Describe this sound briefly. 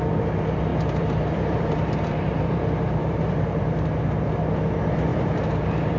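Volvo FH truck cruising at a steady speed, heard from inside the cab: an even engine hum with tyre and road noise that holds the same pitch throughout.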